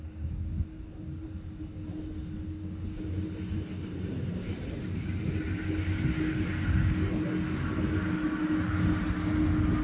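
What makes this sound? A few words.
vehicle engine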